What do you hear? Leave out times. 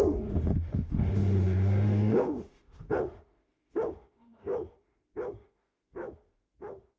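Dog growling and barking in excitement.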